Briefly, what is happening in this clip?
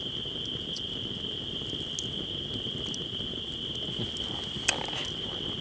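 A steady high-pitched night chorus of crickets, with a campfire crackling and a few sharp pops.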